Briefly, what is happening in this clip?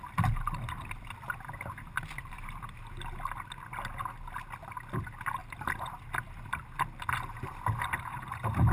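Choppy water splashing and slapping against a kayak's hull as it is paddled, an irregular continuous wash full of small sharp splashes with occasional low knocks.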